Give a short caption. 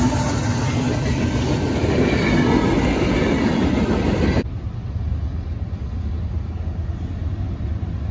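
Diesel freight locomotives passing close: a heavy engine rumble with rail and wheel noise.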